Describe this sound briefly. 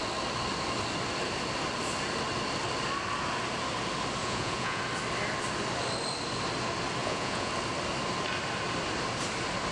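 Aircraft tow tug running steadily: a constant whine over a steady rushing noise.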